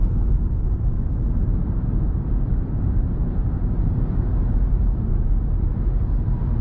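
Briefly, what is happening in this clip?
A car driving steadily at motorway speed: an even rumble of tyre and road noise, with a low steady hum underneath.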